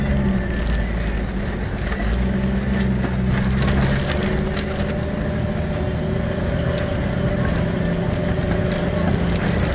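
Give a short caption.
A 4x4's engine heard from inside the cab while driving a rough dirt road. Its pitch drops and climbs again several times as the throttle comes off and back on, with scattered clicks and rattles from the cab over the bumps.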